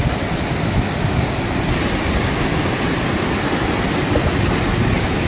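Gulf of Mexico surf breaking and washing in, a steady rushing noise, with wind rumbling on the microphone.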